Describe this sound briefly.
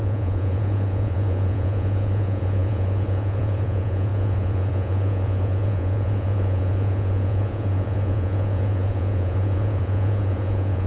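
Steady cockpit drone of an ATR 72-500's twin turboprop engines and propellers in flight: a deep, even propeller hum with a rush of airflow noise over it.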